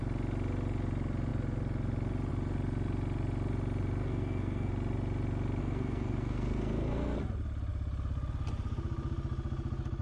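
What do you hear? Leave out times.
Suzuki King Quad 400 ASi ATV engine running steadily under load while pushing snow with a front plow blade.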